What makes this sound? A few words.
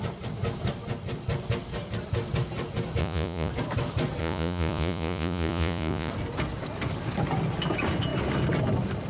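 steam locomotive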